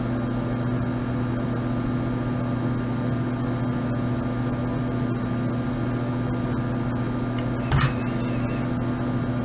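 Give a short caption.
Steady electrical mains hum.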